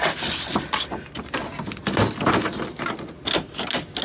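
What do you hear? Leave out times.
Sharp plastic clicks and knocks from a Canon PIXMA G3270 inkjet printer's rear paper tray and paper guides being handled while a sheet of paper is loaded.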